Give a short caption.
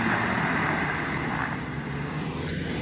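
Suzuki Grand Vitara 4x4's engine running as it drives through mud and water, steady throughout.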